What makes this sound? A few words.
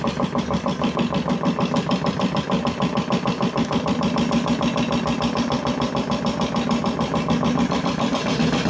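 toy washing machine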